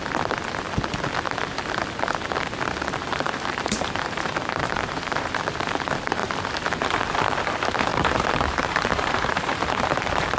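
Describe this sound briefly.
Steady rain falling, with many individual drops striking close by.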